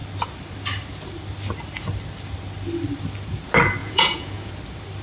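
A utensil clicking and scraping in a stainless-steel pot as a soft mash of cooked grain and vegetables is stirred together, with two louder knocks about three and a half seconds in.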